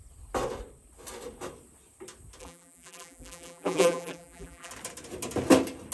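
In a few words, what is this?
hammer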